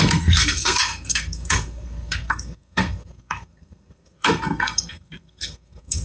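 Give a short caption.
Irregular clicking, knocking and clattering of cables and metal parts being handled inside an open desktop computer case, in bunches with short pauses between them.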